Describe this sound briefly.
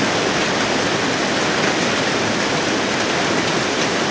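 Heavy hail falling, a dense, steady hiss and patter of hailstones striking the ground and surfaces.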